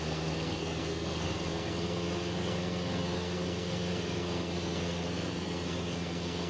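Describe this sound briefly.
Cessna 172's piston engine and propeller droning steadily, heard from inside the cabin.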